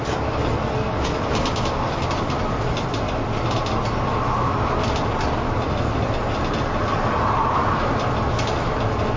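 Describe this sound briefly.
Cabin noise of a moving city bus: a steady engine and road rumble, with frequent short rattles and clicks from the interior fittings.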